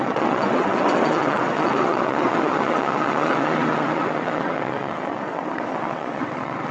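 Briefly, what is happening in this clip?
Yamaha MT-15's single-cylinder engine running steadily on a rough gravel road, mixed with wind and tyre noise.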